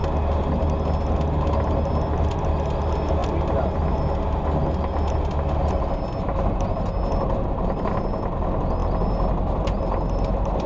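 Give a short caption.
Ultralight aircraft's engine and propeller running at low power while the plane taxis on grass, heard from inside the cabin.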